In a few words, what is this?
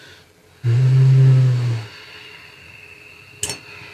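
hand tools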